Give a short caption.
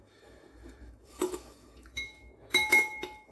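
Metal spoon clinking and scraping against a glass bowl while lifting lemon seeds out of lemon juice: about nine separate sharp clinks, several leaving the glass ringing briefly.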